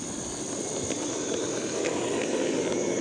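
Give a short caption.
KATO HO-gauge EF81 electric locomotive model running on track: motor whine and rolling wheels with scattered clicks as the wheels cross rail joints and a turnout.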